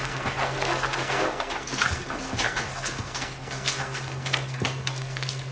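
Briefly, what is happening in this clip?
A person crying, with irregular breathy sobs and whimpers over a low steady hum.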